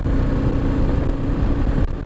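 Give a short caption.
Kawasaki KLR 650's single-cylinder engine running steadily while the motorcycle is ridden.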